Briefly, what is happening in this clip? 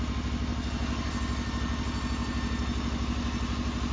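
Large band sawmill running steadily, its blade resawing boards of albasia (sengon) wood as they are pushed through, over a constant low machine drone.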